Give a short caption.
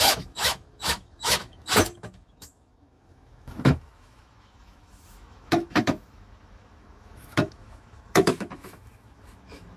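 Building work on a van's aluminium bed frame. A power drill runs in a short burst with its pitch shifting.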